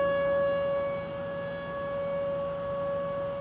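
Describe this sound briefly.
Outdoor civil-defense warning siren sounding a steady, unwavering tone, sounding for a tornado.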